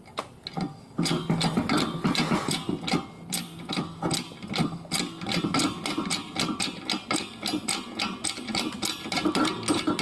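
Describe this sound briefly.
A press being worked to push a shaft out of a gearbox sprocket bearing.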